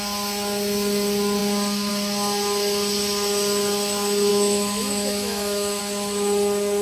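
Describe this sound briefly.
A steady mechanical hum with a hiss above it, unchanging throughout.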